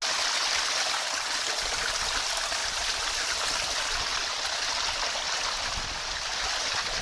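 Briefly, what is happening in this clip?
Small brook running over stones, a steady rush and splash of water.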